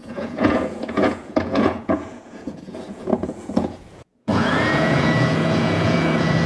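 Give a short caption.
Scattered clicks and knocks as the sander's tilting table and its locking knob are handled.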